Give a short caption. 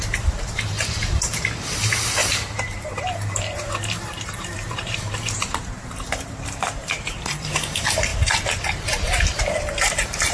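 A German shepherd puppy chewing a raw chicken quarter, the bones crunching and cracking in irregular sharp clicks. A few dull low thumps come in between.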